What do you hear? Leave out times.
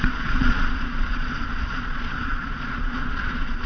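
Skis or board scraping continuously over groomed snow during a downhill run, mixed with wind noise on the camera's microphone; the loudness rises and falls with the turns.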